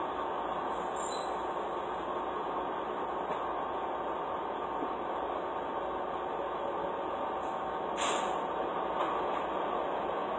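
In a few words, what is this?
machinery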